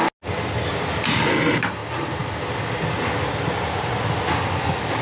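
Gas stove burner running with a steady hiss and rumble under a wok. There is a single sharp click about a second in.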